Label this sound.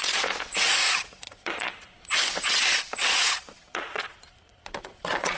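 ratchet wrench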